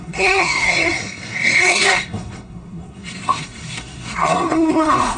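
Newborn baby crying after being laid down in a bassinet: two long wails in the first two seconds, then a shorter, weaker cry near the end.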